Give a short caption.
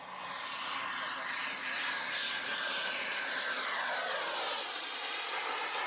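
The 14 kg-thrust Kingtech turbine of a Pilot Kit Predator model jet whining in flight.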